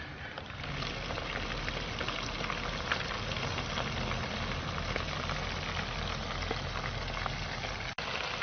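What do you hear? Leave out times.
Noodle-wrapped shrimp deep-frying in hot soybean oil in a pan.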